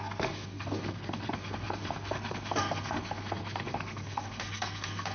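A metal spoon stirring thick peanut-and-sesame paste sauce in a plastic measuring jug, making irregular clicks and scrapes several times a second. The paste is being worked with hot water until it loosens into a pourable sauce.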